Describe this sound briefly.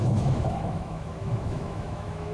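Interior of a moving MTR East Rail Line R-train: a continuous low rumble of wheels on track.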